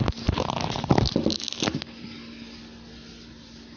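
Handling noise from a handheld camera being swung about: a cluster of thumps, knocks and rustling for about two seconds, then quieter with a faint steady hum and one click near the end.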